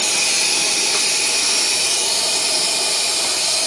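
Steady high hiss of air at a tyre valve, running evenly without a break.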